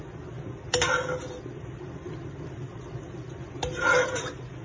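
Metal ladle clinking against the wok while spooning sauce onto the chicken adobo: two sharp clinks, each with a short ring, about a second in and again nearly four seconds in, over a low steady hum.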